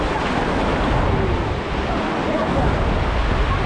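Sea waves washing against the shore, with wind buffeting the microphone in a steady low rumble.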